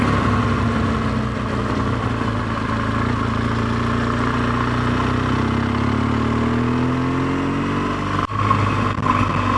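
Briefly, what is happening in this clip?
BMW R1200GS boxer-twin engine running under way, its pitch rising and falling with the throttle through the bends, over a steady rush of wind and road noise. The sound shifts abruptly a few times.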